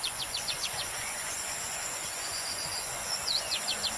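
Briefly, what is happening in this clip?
Steady high-pitched insect chorus.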